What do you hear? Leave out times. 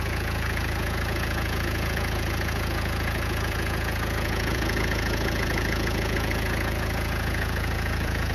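1.9-litre turbodiesel engine idling.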